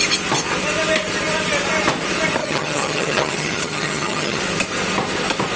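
A butcher's large curved knife slicing beef and knocking irregularly against a wooden log chopping block, over a steady background of voices.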